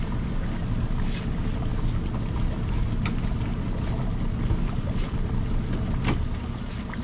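Boat motor running steadily at slow trolling speed, a dense low rumble mixed with water noise. A single sharp knock comes about six seconds in.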